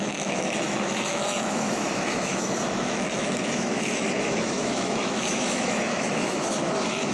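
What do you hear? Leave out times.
A field of NASCAR Cup stock cars' V8 engines running together at pace-lap speed before the green flag: a loud, steady drone with cars swelling louder as they pass one after another.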